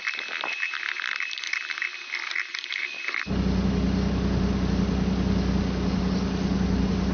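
A paintbrush scratching in short strokes as it spreads a base coat onto the camper's interior wall panel, ending in a sharp click a little under three and a half seconds in. A steady low hum follows.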